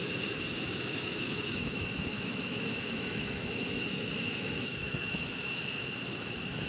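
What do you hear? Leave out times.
Twin Pratt & Whitney F100 turbofans of F-15E Strike Eagles running at ground idle: a steady jet whine of high whistling tones over a low rumble.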